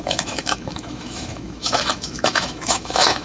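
Small cardboard snack-bar box being opened by hand: a series of short scrapes and tears of the cardboard flap, the loudest near the end.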